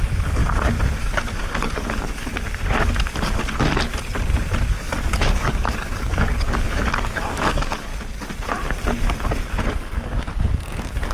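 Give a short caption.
Mountain bike ridden fast down a loose, rocky trail: wind rumbling on the camera microphone.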